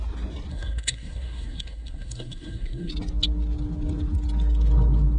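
Small clicks and rustling as the car's electrical wiring connectors are handled and plugged back together, under a low rumble that grows louder towards the end. A faint steady hum joins about two and a half seconds in.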